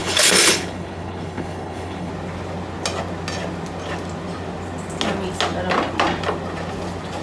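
Kitchen utensils clattering briefly at the start, then a spatula knocking and scraping a few times in a frying pan of cooking egg, over a steady low hum.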